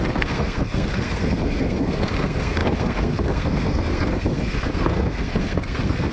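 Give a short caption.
Wind rushing over the microphone and tyres rolling over dirt as a Polygon Siskiu T7 mountain bike descends a singletrack, with a steady rumble and frequent small rattles and knocks from the bike over bumps.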